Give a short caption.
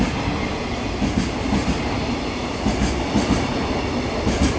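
Container wagons of a freight train rolling steadily past, a continuous rumble with the clickety-clack of the wheels over the rail joints.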